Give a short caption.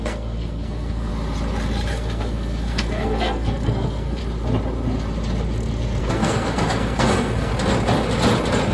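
Diesel tractor and backhoe loader engines running steadily, with scattered metallic clanks and knocks.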